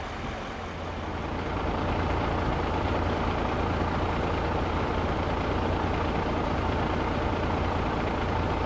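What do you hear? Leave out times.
Idling engines of an ambulance and other emergency vehicles.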